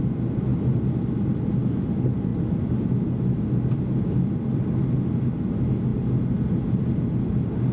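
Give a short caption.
Steady in-flight cabin noise of a Boeing 737-800, heard from inside the cabin: an even drone of the CFM56 engines and the rush of air along the fuselage, with a low steady hum.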